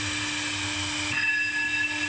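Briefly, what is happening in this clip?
Twin 4.5 kW air-cooled spindles of a double-head CNC router running at speed while engraving, with the hiss of the cutters in the workpiece under a steady high whine.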